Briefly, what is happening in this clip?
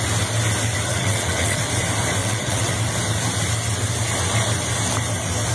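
Valiant Charger's 371-cubic-inch small-block Mopar V8, fitted with a 280-duration cam, idling steadily during a vacuum test.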